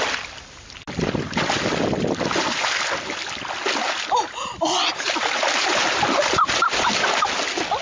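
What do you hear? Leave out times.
Water splashing and sloshing as a person wades through shallow, weedy water, in uneven stretches separated by short pauses.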